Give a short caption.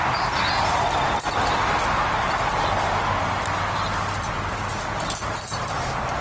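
A Great Dane walking: a few sharp clicks and jingles from its claws and collar over a steady background noise.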